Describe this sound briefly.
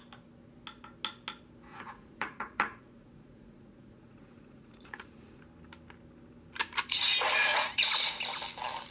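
Hands fitting a metal power coin into a plastic toy Power Morpher: a run of light clicks and taps.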